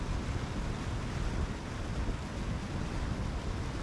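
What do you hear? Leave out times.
Falls Creek, a high-Sierra mountain creek at peak spring flow, rushing steadily over granite.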